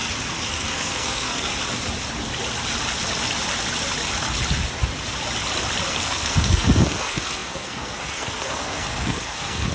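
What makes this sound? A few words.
fountain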